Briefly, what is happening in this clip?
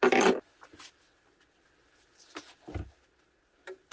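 Parts of a toy bulldozer being handled and fitted together by gloved hands: irregular clicks, knocks and scraping of plastic and metal pieces against each other and the work mat, with short pauses.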